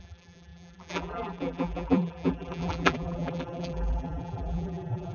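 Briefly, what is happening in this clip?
A few clicks.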